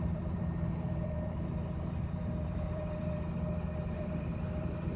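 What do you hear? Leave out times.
Boat engine running steadily, heard on board: a loud, even low drone with a constant higher whine over it.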